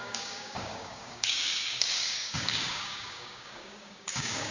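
A volleyball being struck several times during a rally, six sharp, echoing hits in an indoor gym hall, with players' voices.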